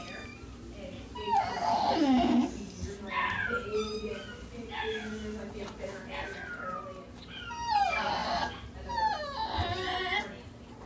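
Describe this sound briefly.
Short, soft animal whimpers and whines, coming in several separate bouts and gliding down and up in pitch, with indistinct voices in the background.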